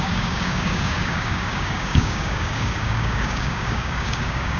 winter day ambience on CAU campus
students walking by leaving the mensa on a winter day in 2010.